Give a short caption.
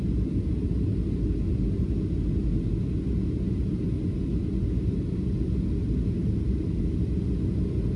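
Steady low rumble of an airliner's engines and airflow heard from inside the passenger cabin during the descent to land.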